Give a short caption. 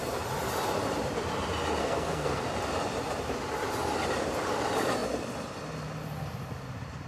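Passing trains.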